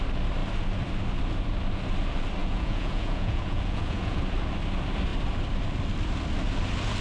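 A van driving through heavy rain, heard from inside the cab: a steady rush of rain and tyre spray over a low road rumble.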